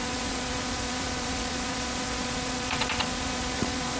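Steady electrical hum with several steady tones, and about three seconds in a quick run of four key clicks from typing on the Apple IIe keyboard.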